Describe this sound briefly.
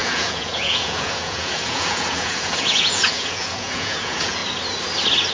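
Birds chirping in short, repeated calls over a steady outdoor background hiss.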